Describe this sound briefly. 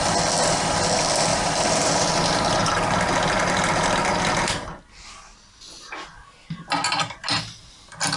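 Benchtop drill press motor running steadily while a twist drill bit bores into a small block of wood.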